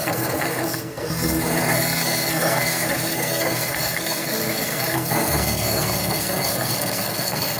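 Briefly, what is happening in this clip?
An abrasive stone grinding the rim of a pot spinning on a turning machine under a water drip.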